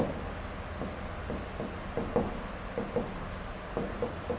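Pink chalk writing on a blackboard: a quick, irregular run of short taps and scrapes as each stroke of the letters goes down.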